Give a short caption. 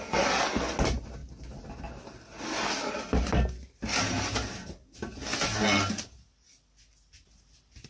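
An antique cast-iron meat slicer being handled and turned over on a wooden bench: knocks, scrapes and clatter of its iron frame and loose metal parts against the wood, in several bursts with short pauses between them.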